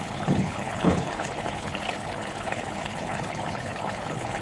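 Chicken curry simmering in an open aluminium pot on a gas stove, a steady bubbling hiss, with two brief soft low sounds about half a second and a second in.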